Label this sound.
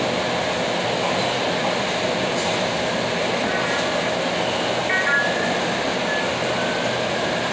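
machinery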